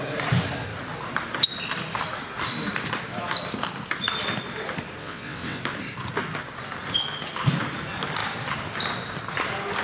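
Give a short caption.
Table tennis rallies: a plastic ball clicking off bats and the table in quick irregular runs, with the short high pings of balls from other tables, over a murmur of voices.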